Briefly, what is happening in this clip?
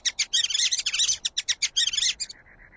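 Spectral tarsier calling.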